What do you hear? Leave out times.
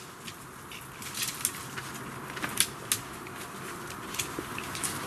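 Wooden poles and sticks being handled against a wall of stacked poles: scattered sharp wooden clicks and knocks with some rustling.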